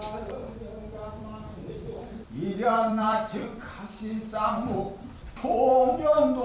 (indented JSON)
{
  "title": "실상사 Shilsang Temple - 실상사",
  "date": "2017-05-05 11:00:00",
  "latitude": "35.64",
  "longitude": "126.58",
  "altitude": "74",
  "timezone": "Asia/Seoul"
}